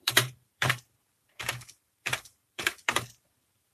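Slow keystrokes on a computer keyboard: about six separate key presses, unevenly spaced.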